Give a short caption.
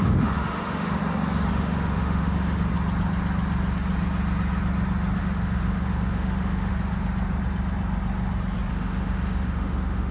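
Alfa Romeo Stelvio Quadrifoglio's 2.9-litre twin-turbo V6 idling steadily, heard from the cabin with the door open.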